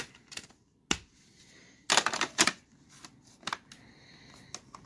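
Hard plastic parts of a Dyson DC33 upright vacuum being handled, with the motor off: sharp clicks and clatters, a cluster of them about two seconds in and a few lighter taps later.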